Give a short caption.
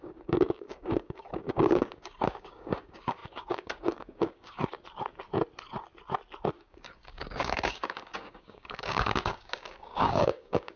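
Close-miked biting and chewing of packed shaved ice: many quick, wet crunches in irregular runs.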